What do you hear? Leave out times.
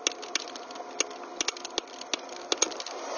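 Ratchet wrench clicking in quick, uneven strokes as a new PCV valve is tightened into the engine's valve cover.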